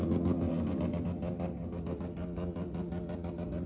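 Motorcycle engine running, its pitch wavering up and down.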